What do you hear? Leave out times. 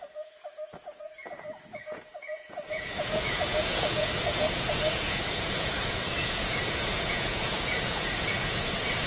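Waterfall water rushing and splashing over rocks.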